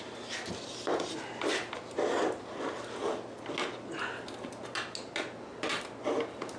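Wooden stir stick scraping and knocking inside a metal pot, a dozen or so irregular scrapes and clacks, as it digs at half-melted polyethylene that is stiffening and sticking to the pot.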